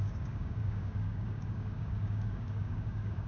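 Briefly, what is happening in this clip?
AUTEC EV-2 automatic car wash heard from inside the car: a steady low hum under water spray hissing against the car.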